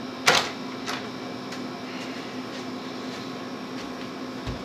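Steady mechanical hum with a constant low drone, starting and stopping abruptly, with a sharp click about half a second in and a few faint ticks after it.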